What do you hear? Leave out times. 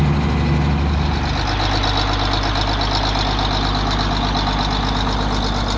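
Case 2470 tractor's six-cylinder diesel engine running steadily while the tractor is driven and steered.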